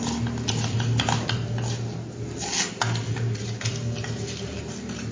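Raw shrimp being mixed by hand with turmeric and salt in a ceramic bowl: irregular light clicks and clinks of fingers and shrimp against the bowl, over a steady low hum.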